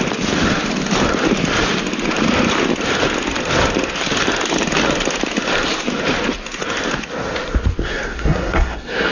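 Mountain bike moving through deep snow: a steady rustling, crackling noise, with a few sharp knocks and thumps near the end.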